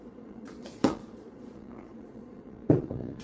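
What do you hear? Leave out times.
Handling knocks as strips of vinyl flooring and a glue bottle are set down and picked up on a plywood board: a few short, sharp knocks.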